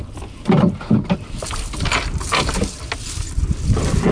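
A fish and a wet cast net knocking against the floor of a small boat. There are a few sharp knocks and thumps, the loudest under a second in and again near the end, with rustling between them.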